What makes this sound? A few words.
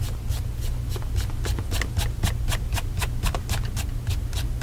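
shoe buffing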